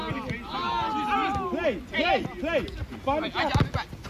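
Voices of footballers shouting and calling to each other across the pitch, fainter than nearby speech, with a single sharp knock near the end.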